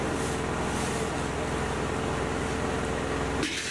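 Steady background hum of a running machine or motor, with a constant droning tone. About three and a half seconds in it briefly drops away and a short hiss takes its place.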